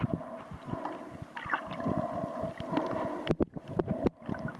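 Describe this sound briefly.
Water noise picked up by a camera held underwater while snorkeling.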